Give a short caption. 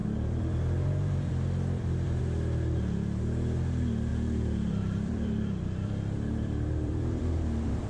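Can-Am Outlander XMR ATV's V-twin engine revving up and down as it drives through mud-filled ruts.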